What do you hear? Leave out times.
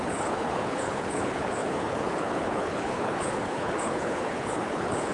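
Steady hiss of quiet forest ambience.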